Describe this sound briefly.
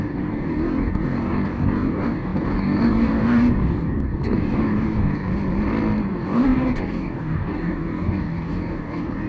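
A vehicle's engine heard from an onboard camera, running hard, its pitch climbing and dropping again and again as the throttle opens and closes, over a constant rumble of wind and track noise.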